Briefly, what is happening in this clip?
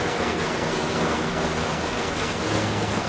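Waterfall rushing: a loud, steady roar of falling water plunging into a pool.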